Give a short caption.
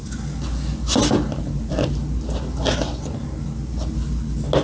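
Glossy slime squishing and popping as fingers press a plastic glitter tube and jar down into it.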